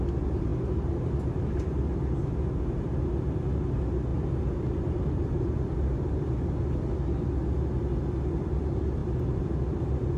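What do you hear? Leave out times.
Steady cabin roar inside an Airbus A320-214 in flight, from its CFM56 engines and the airflow past the fuselage, heard from a forward window seat. It is a deep, even rumble with no changes.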